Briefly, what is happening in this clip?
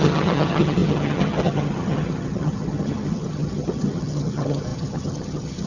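Thunder and steady rain.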